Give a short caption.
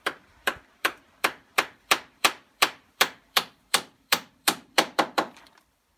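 Claw hammer driving a nail into a rough-sawn timber fence paling: a few light taps.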